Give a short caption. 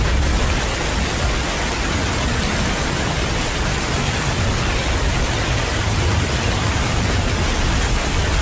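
Heavy rain pouring steadily, with thunder.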